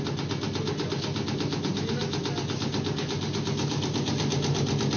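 Automatic leaf-chopping machine running steadily, its drive and rotating cutter making an even, fast-pulsing mechanical drone as it shreds green leaf.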